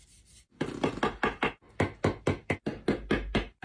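A hand-held blade chopping into a green wooden stick, rapid sharp strikes at about five or six a second, starting about a second in.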